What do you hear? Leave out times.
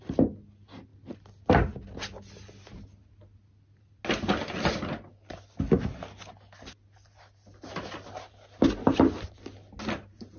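Goods and their plastic packaging being handled on a table: rustling and crinkling of plastic in short bouts.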